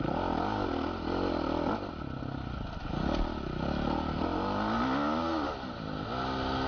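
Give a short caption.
Husqvarna FC450's single-cylinder four-stroke engine being ridden hard on a woods trail, revving up and falling back over and over, with rattling knocks from the bike over the bumps.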